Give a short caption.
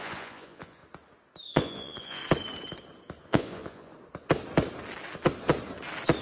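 A 0.8-inch 399-shot fireworks cake firing rapid volleys of shots that burst and crackle overhead, broken by brief lulls.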